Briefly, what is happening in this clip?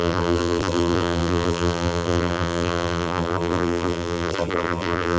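Kobelco Acera excavator's diesel engine running steadily under load, with a pitched whine that comes and goes as the arm and bucket work. A few sharp clanks of the steel bucket striking broken stone stand out.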